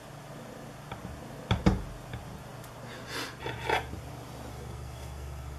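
A large kitchen knife cutting a chocolate-glazed cake on a glass cake stand: two sharp knocks close together about one and a half seconds in, then softer short scraping sounds, over a faint low hum.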